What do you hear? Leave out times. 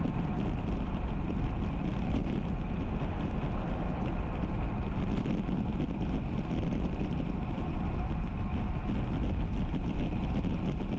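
Steady rush of wind and tyre noise from a road bike being ridden, heard through a bike-mounted GoPro's microphone.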